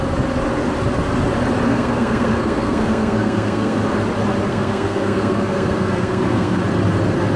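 Tour boat's engine running steadily at cruising speed, a constant drone with a rushing hiss of wind and water over it.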